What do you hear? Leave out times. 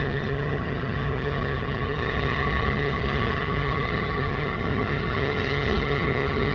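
A boat's diesel engine running with a low rumble and a whining note.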